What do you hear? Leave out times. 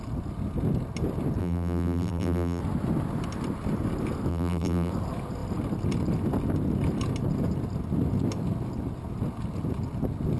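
Wind buffeting the microphone of a bike-mounted GoPro Hero 2 while riding, with road rumble and light rattling clicks from the mount.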